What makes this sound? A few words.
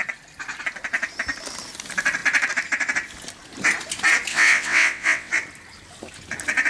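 duck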